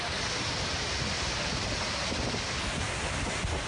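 Steady heavy rush of Niagara's Horseshoe Falls at close range, with wind and spray buffeting the microphone. A brighter hiss sits on top for the first three seconds or so.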